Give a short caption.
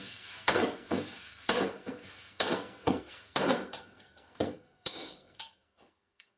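Mallet striking a race-bearing driver, knocking a wheel bearing into the hub of a Yamaha FZR600 motorcycle rear wheel.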